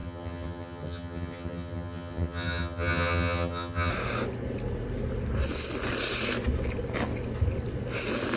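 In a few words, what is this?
slurping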